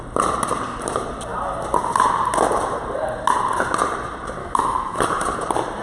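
Pickleball rally: about ten sharp hollow pocks of paddles striking the plastic ball, with some of the ball's bounces on the court among them, coming every half second or so. Each pock rings briefly in the echoing indoor hall.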